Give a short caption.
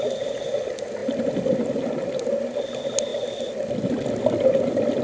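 Underwater sound picked up by a camera on a coral reef: a steady hum over rushing water noise that swells and fades.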